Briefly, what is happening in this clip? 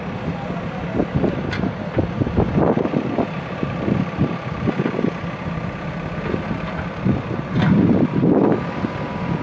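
JCB backhoe loader's diesel engine running steadily under work, with a faint steady whine.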